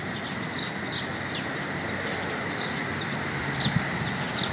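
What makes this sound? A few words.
bird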